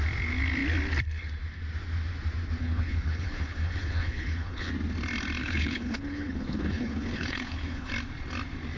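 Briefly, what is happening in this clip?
Two-stroke motocross bike ridden hard, its engine revving up and falling off again and again through the gears and corners.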